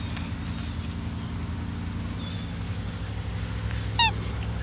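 A steady low outdoor rumble, with a single short, high-pitched squeak about four seconds in.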